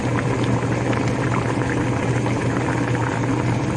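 A pot of pork kimchi stew boiling steadily in an open stainless-steel pot, with a low steady hum underneath.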